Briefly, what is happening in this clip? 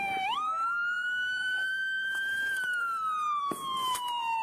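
Police car siren sounding a slow wail: each cycle climbs quickly.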